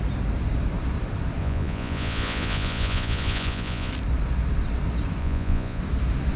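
A hot metal branding iron sizzling as it is pressed into a steamed bun's dough, searing a paw-print mark; a hiss starts about two seconds in, lasts roughly two and a half seconds and stops when the iron is lifted.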